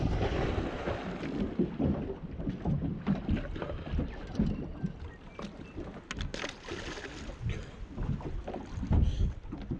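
Water sloshing and slapping against a small boat's fibreglass hull, with wind on the microphone and scattered knocks and clatter.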